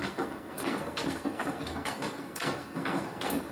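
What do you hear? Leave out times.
Beko WTK104121W washing machine drum tumbling its load during the anti-allergy cycle.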